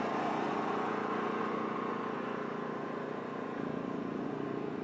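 A small engine running steadily at constant speed, fading slightly over the few seconds.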